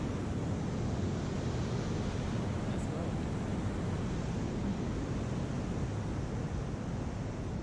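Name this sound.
creek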